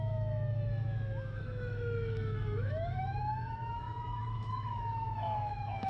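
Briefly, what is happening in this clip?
Several vintage police car sirens sounding together. Wailing sirens wind up, peak and slowly glide down, while fast yelping sirens run in bursts between them, over a steady low rumble.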